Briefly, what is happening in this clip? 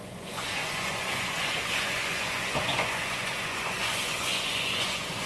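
Raw mutton pieces sizzling in hot oil in a nonstick wok.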